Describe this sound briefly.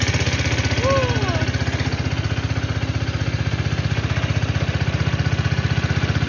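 Small boat-mounted engine running steadily, driving a water pump that sprays canal water through a nozzle with a rushing hiss.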